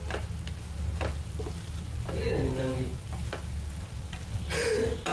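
Mutton pieces in thick masala sizzling in a non-stick kadai as a wooden spatula stirs and scrapes them, the dry-frying stage with the meat almost cooked. A quick run of sharp taps near the end, over a steady low hum.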